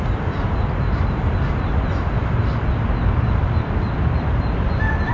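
Steady low outdoor rumble, like distant traffic, with a faint regular ticking, and near the end a steady high tone held for over a second.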